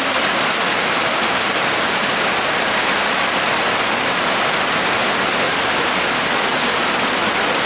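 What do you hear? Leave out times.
Steady rushing of a mountain river over stones.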